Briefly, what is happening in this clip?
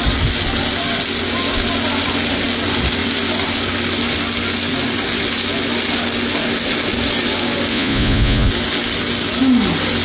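King mackerel steak sizzling steadily in butter and garlic in a frying pan: a continuous, even, high-pitched frying hiss.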